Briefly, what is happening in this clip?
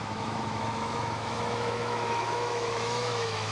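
Dirt bike engines revving hard, the pitch rising and falling quickly again and again.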